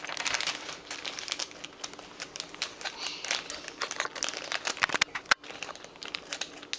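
The crinkly plastic wrapper of a toy blind bag being handled and cut with scissors. There are two sharp clicks a little past four and a half seconds in.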